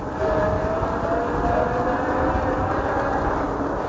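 Electric bike's hub motor whining at a steady, slightly rising pitch, over the rumble of tyres and wind on the road.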